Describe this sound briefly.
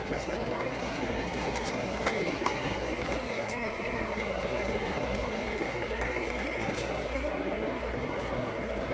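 VIA Rail passenger train running at speed, heard from inside the coach.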